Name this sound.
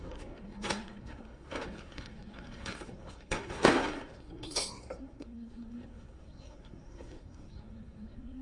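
door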